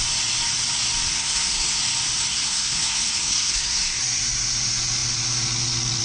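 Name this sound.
angle grinder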